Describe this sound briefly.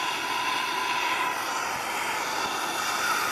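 Hand-held propane torch burning steadily, its flame pushed into charcoal briquettes to light them.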